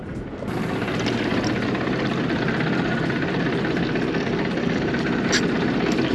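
Boat engine running steadily with wind and water rush, coming up suddenly less than a second in and holding steady after.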